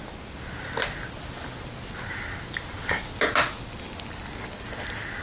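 Sharp plastic clicks and taps of a plastic baby spoon on a plastic high-chair tray: one tap about half a second in, a loud double clack about three seconds in as the spoon drops onto the tray, and another tap near the end.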